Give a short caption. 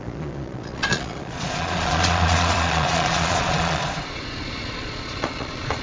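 Kitchen sounds.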